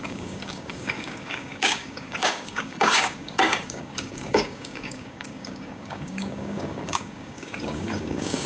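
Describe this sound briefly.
Close-miked chewing of rice and seafood.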